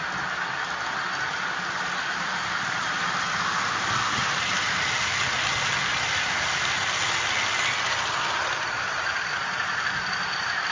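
A locomotive-hauled sleeper train, headed by Class 55 Deltic 55 019, drawing into the platform: coaches rolling past and slowing, coming to a halt near the end, over the steady running of the locomotive's diesel engines.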